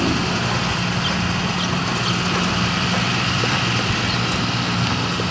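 A steady, low engine drone running at an even speed under a constant background hiss.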